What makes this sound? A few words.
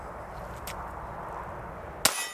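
pistol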